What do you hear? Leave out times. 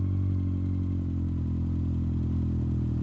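Honda CB1100RS air-cooled inline-four engine idling steadily through an OVER Racing GP Performance 4-into-1 full-system exhaust.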